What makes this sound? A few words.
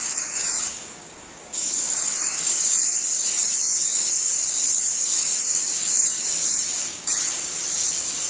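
airbrush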